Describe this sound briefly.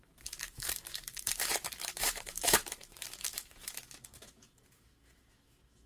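Foil wrapper of a Panini Certified football card pack crinkling and tearing as it is ripped open by hand.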